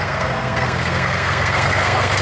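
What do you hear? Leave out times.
An Oshkosh truck's engine being started.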